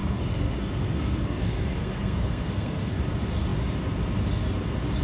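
Steady low hum of a clustered honey bee swarm, with short high bird chirps repeating irregularly about every half second.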